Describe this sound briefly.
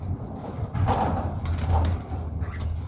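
Bird cage being cleaned by hand.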